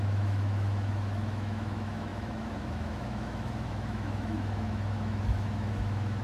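Electric pedestal fans running: a steady low hum over a broad rush of air. A short soft thump comes about five seconds in.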